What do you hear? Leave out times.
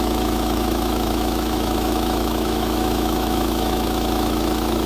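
Gas engine of a Woodland Mills HM126 bandsaw mill (14 hp option) running at low speed.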